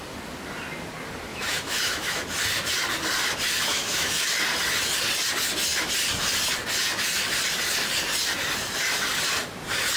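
Computer mouse dragged rapidly back and forth across a solid aluminium mouse pad: a quick, irregular scratching of the mouse's feet on the bare metal. It starts about one and a half seconds in and stops shortly before the end.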